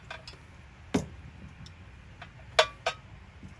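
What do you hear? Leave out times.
Hex key and small wrench clicking and tapping on the carburetor-to-intake-manifold screws as they are tightened. There are scattered light metal ticks, and three louder clinks.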